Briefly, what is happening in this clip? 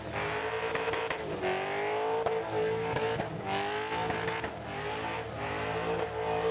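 Supercharged Holden Commodore doing a burnout: the engine is held at high revs, its pitch rising and falling over and over, while the spinning rear tyres squeal.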